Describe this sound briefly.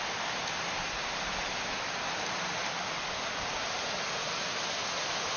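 Waterfall cascading down rock into a pool: a steady, loud rush of falling water.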